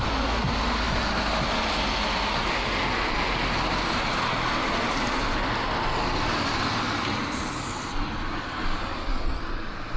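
Road traffic on a wet street: cars passing with tyre hiss on the wet road, swelling about halfway through, with some louder uneven noise near the end.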